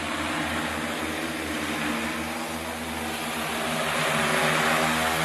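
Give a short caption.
Agricultural spray drone's multirotor propellers humming steadily in flight.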